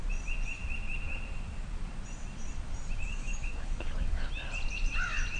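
Small woodland birds trilling and chipping over a steady low rumble of wind on the microphone, with a run of four or five harsh, falling bird calls near the end.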